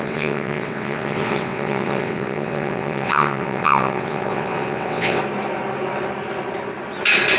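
Small Miniature Pinscher–Jack Russell mix dog rolling and rubbing its face in grass, making two short sounds that fall in pitch about half a second apart, a little under halfway through, and a longer, noisier sound near the end, over a steady low hum.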